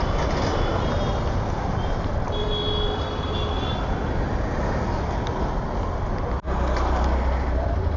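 Busy city road traffic heard on the move: a steady, loud rumble of vehicle engines and road noise, with a few faint high tones over it and a brief dropout about six and a half seconds in.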